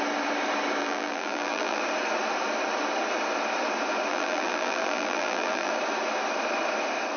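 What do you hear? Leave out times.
Allison 250 turboprop and propeller of a light aircraft running steadily in flight, heard from the cockpit as a loud rushing noise with a held whine.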